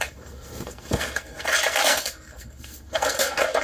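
Items being handled and pulled out of a tote bag of papers and plastic: irregular rustling and crinkling, with a short knock about a second in.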